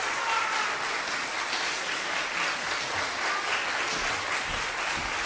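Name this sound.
applause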